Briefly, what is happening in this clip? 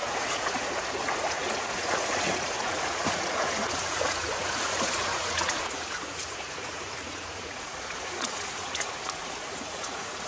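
Shallow rocky stream running steadily, with a few short splashes scattered through it as someone wades and reaches into the water among the stones.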